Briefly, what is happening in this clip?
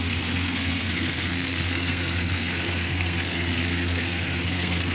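Whole fish deep-frying in hot oil in a pan, sizzling steadily over a steady low hum.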